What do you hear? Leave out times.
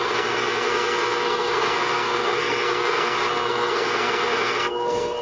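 Flat-disc shear-sharpening machine running with a steady hum while a shear blade is pressed against its spinning polishing pad, giving a continuous rubbing sound.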